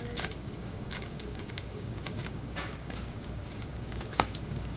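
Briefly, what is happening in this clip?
Scattered light clicks and snaps of trading cards being handled, sorted and shuffled, over near silence.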